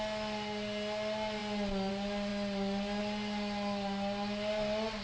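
Chainsaw running at high revs with a steady whine, then slowing down, its pitch falling, about five seconds in.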